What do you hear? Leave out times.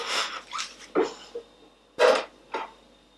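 Intermittent household handling sounds: about a dozen separate knocks, clinks and rustles as mugs and kitchen things are picked up and set down.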